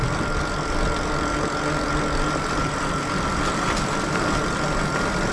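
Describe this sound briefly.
E-bike riding along a paved trail, heard from a handlebar-mounted camera.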